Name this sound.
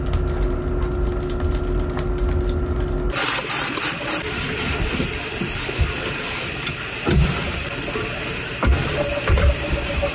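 stove grates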